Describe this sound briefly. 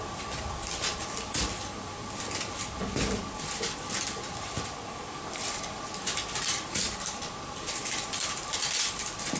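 Scattered light clicks, taps and soft rustles, irregularly spaced, as a feather wand toy is flicked and dragged over a bedspread, over a faint steady hum.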